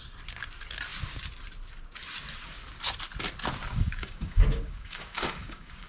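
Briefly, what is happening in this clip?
Shiba Inu biting and chewing a crisp, brittle chicken-breast jerky treat: a run of irregular short crunches and crackles, with a few dull thumps.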